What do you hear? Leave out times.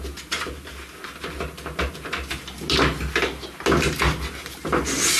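Handling noise from a Dremel 3000 rotary tool's plastic housing being gripped and shifted on a wooden workbench: scattered clicks and knocks.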